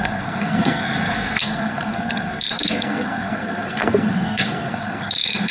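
Gold-plated hunter-cased pocket watch handled in the fingers: a scatter of sharp metallic clicks and two short ratchet-like bursts, the louder one about five seconds in.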